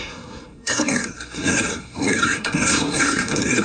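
A plastic spoon stirring and scraping sugar and water in a metal saucepan on a gas burner, the start of a caramel. It begins suddenly about a second in, after a short quiet spell.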